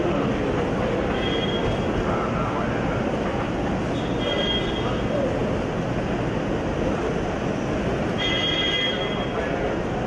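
A steady, dense rumbling din with indistinct voices in it. A few short, high-pitched tones come through about one and a half, four and a half and eight and a half seconds in.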